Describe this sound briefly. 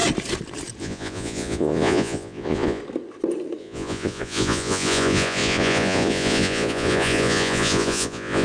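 Handling noise of cloth rubbing and scraping over a camera's microphone as the camera is moved about under fabric and grabbed by hand, with many irregular clicks and knocks.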